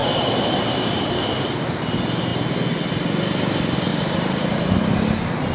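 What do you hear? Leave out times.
Steady drone of a distant aircraft slowly fading away, with a high whine in it, over the noise of passing road traffic.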